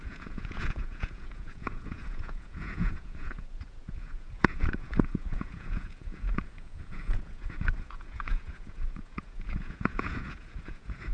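Mountain bike clattering down a rocky trail: tyres and frame knocking and rattling over stone, with sharp knocks throughout, the loudest about four and a half seconds in, and wind rumbling on the microphone.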